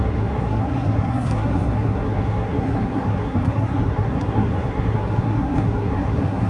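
Steady mechanical drone with a constant hum that holds one pitch throughout, cutting off abruptly at the very end.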